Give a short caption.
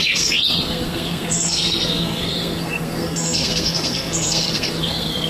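Woodland birdsong: several birds chirping and calling.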